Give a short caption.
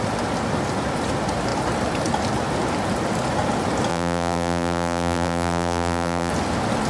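Steady rainfall: a continuous hiss of rain with many small drop ticks, growing gradually louder.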